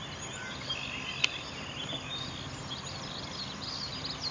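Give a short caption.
Many birds chirping in quick, repeated short notes over a steady outdoor background.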